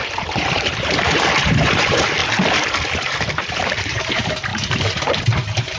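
Water pouring and splashing out of a rubber bucket fish trap into the river as it is emptied over the side of the canoe, loudest about two seconds in.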